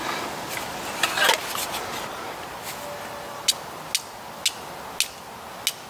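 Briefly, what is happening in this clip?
Flint and steel.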